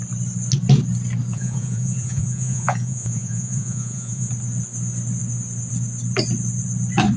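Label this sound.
tool handling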